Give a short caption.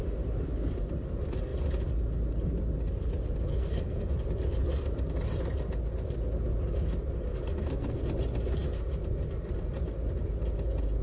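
Off-road vehicle driving over a gravel dirt trail, heard from inside the cab: a steady low rumble of engine and tyres on the rough surface, with constant small clicks and rattles from gravel and the body.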